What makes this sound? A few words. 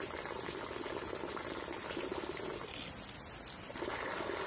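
monkeys foraging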